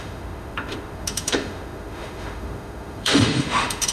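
Ratchet wrench on a car's oil drain plug: a few scattered ratchet clicks, a quick run of ticks about one and a half seconds in, then a sharp metallic clank about three seconds in that rings briefly.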